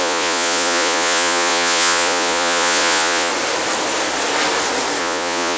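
Dirt late model race cars' V8 engines running hard in a pack at racing speed: a steady, dense engine noise with a faint droning pitch underneath.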